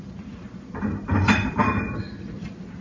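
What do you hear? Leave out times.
Dishes and kitchenware knocking and clinking as they are handled.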